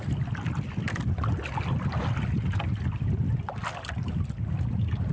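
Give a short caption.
Wind rumbling on the microphone aboard a small outrigger fishing boat, rising and falling in gusts, with water lapping against the hull and scattered small knocks.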